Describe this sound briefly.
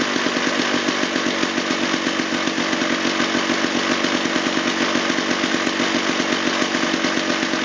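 Rockwell JLO L380 two-stroke engine running.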